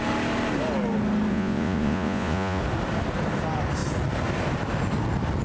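Car engine and road noise heard from inside the cabin as the car speeds up. The engine hum steps down in pitch about half a second in, then holds steady before fading into the road and wind noise.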